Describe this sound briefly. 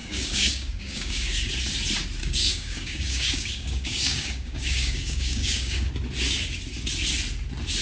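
Many bare feet shuffling, scuffing and slapping on foam judo mats, with gi cloth rustling, as a group drills stepping footwork.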